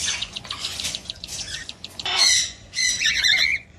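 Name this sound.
cockatiel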